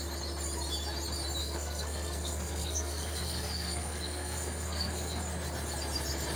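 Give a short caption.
Crawler tractor's diesel engine running steadily under load as it drags a deep single-furrow plough through the soil, with high, scratchy squeaking from the steel tracks above the engine's low hum.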